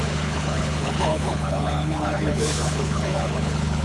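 Indistinct voices over a steady low hum from an idling vehicle engine, with a short hiss about two and a half seconds in.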